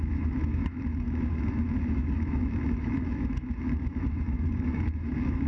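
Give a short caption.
Knocks and clicks as a bicycle-mounted camera is handled and the ride gets under way.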